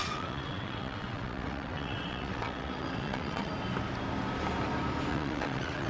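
Steady road traffic noise: vehicle engines running and passing, with a faint hum and occasional light ticks.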